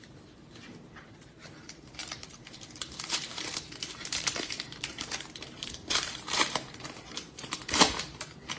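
Plastic wrapper of a Topps baseball card pack crinkling as it is handled and torn open. It starts about one and a half seconds in and ends with the loudest sharp tear near the end.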